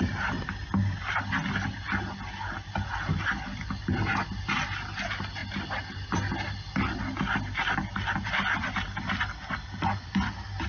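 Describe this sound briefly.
Wooden spoon scraping and knocking against a nonstick frying pan in irregular strokes as melted sugar is stirred continuously while it caramelises.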